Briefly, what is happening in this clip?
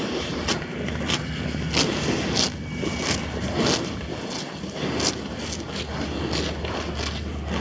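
Holstein-Friesian dairy cows grazing close by, tearing off mouthfuls of grass.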